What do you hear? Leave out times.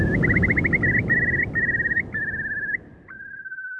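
Far Eastern Curlew calling: a run of rising whistled notes that quicken into a bubbling trill, ending in one falling note, over a low background rush.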